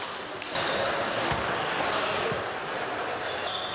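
Table tennis rally: the celluloid ball clicking off the bats and table, with shoes squeaking briefly on the sports-hall floor and a murmur of voices in the hall.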